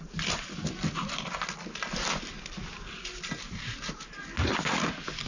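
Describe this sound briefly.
Handling sounds: thin dry flatbread rustling and crinkling on a large metal tray, with a few sharp knocks and clinks.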